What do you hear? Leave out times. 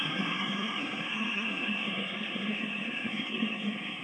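Model Santa Fe SD26 diesel locomotive and its freight cars rolling past on the layout track: a steady whir of the locomotive's motor and wheels on the rails.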